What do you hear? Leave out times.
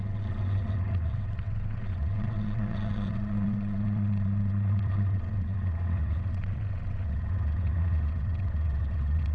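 Kawasaki 650R's parallel-twin engine running at road speed, heard from the bike itself.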